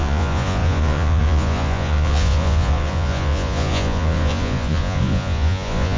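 Outdoor ambience: a steady low rumble with a few faint clicks.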